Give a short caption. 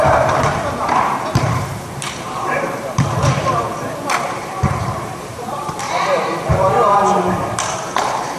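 Beach volleyball struck again and again by players' hands, sharp slaps that ring in a large hall, with players' shouts and calls in between.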